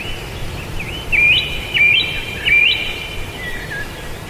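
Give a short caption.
Birdsong over a faint steady background hiss.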